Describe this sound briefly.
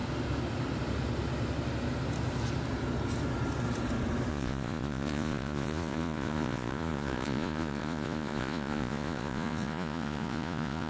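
Isuzu 6HK1 six-cylinder diesel of a 2008 Hitachi ZX350LC-3 excavator running at a steady idle.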